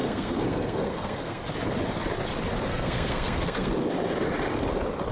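Plastic sled sliding fast down snow: a loud, continuous rough scraping and rumbling of the sled's bottom over the lumpy snow, heard close up from on board the sled.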